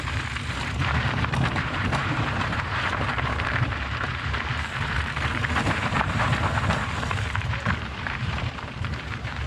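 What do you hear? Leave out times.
Mountain bike rolling over rocky, gravelly trail: continuous tyre crunch on loose stones with frequent small rattles and knocks, and wind buffeting the microphone as a steady low rumble.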